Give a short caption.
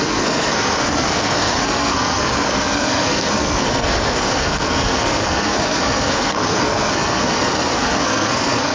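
Waterfall plunging into a pool: a loud, steady rush of falling water with no breaks.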